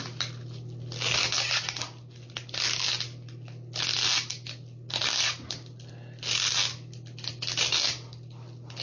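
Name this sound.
adhesive tape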